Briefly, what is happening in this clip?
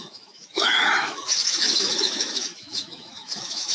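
Irregular keyboard typing and soft rustle on a close microphone.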